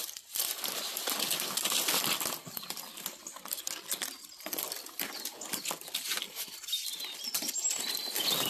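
Footsteps crunching and rustling on a forest floor, in an irregular walking rhythm.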